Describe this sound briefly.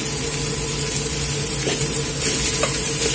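A metal ladle scraping and knocking against a wok as egg and vegetables sizzle in a stir-fry, over a steady hum.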